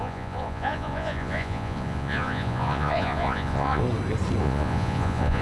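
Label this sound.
shouting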